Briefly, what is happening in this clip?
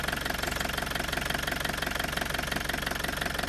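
Fiat Ducato 2.8 turbodiesel (8140.43) four-cylinder engine idling steadily with an even pulse, its oil filler cap off.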